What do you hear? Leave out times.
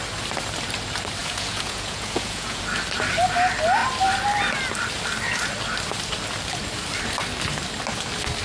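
Light rain falling on a pond and the surrounding leaves: a steady patter with scattered sharp drip clicks.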